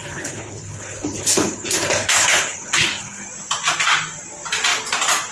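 Meat and calabresa sausage searing in a little oil in an aluminium pressure-cooker pot, sizzling in short irregular surges over a low steady hum.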